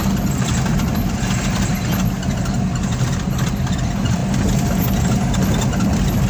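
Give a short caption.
Mahindra Bolero Pickup's engine running on the move, with road noise, heard from inside the cab as a steady low drone.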